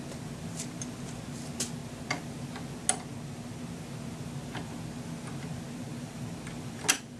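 Irregular light clicks and taps of rifle parts and tools being handled during a handguard install, the loudest one near the end, over a steady low hum.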